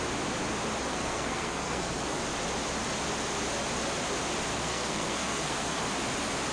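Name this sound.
rain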